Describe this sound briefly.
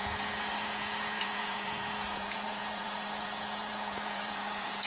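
Heat gun running steadily with the hiss of its blowing air and a steady motor hum, warming a hard-line water-cooling tube to soften it for bending.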